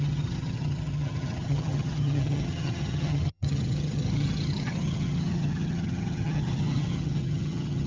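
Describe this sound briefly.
Honda motorcycle of a tricycle running under way, heard from inside its sidecar as a loud, steady low drone.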